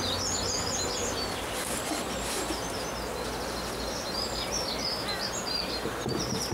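Small birds chirping and twittering steadily in the background, many short high calls. A few faint knocks come near the end as wooden hive boxes are set in place.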